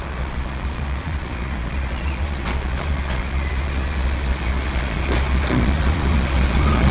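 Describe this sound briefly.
Class 52 Western diesel-hydraulic locomotive D1062, with its twin Maybach diesel engines, approaching and growing steadily louder.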